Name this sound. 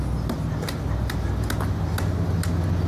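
tamper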